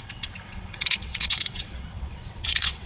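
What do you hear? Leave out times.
Plastic and foil packaging crinkling and crackling in several short bursts as the lid is peeled off a small ranch dipping-sauce cup.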